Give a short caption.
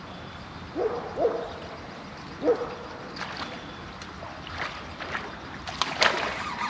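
An owl hooting on and off, a few short low hoots.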